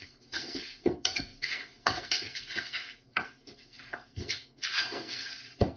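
Utensil stirring a thick, wet paste of baking soda, cornstarch and water in a small stainless steel saucepan, scraping and clinking against the pan's sides and bottom in irregular strokes, about two a second.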